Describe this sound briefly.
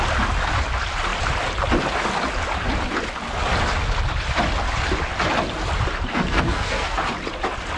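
Wind buffeting the microphone over water rushing and slapping along the hull of an aluminium Grumman 17 canoe under sail through chop, with frequent short splashes.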